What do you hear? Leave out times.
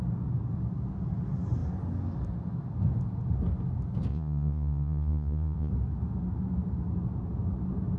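Car driving: a steady low rumble of road and tyre noise.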